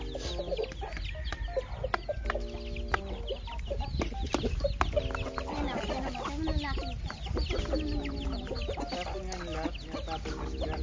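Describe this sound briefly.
Backyard chickens clucking in short, repeated low calls throughout, while chicks give many quick, high, falling peeps between them.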